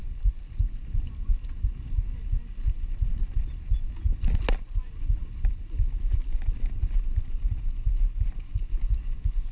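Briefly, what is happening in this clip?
Mountain bike jolting over a bumpy grass track, picked up through a handlebar-mounted camera: a constant low rumble of rapid thumps.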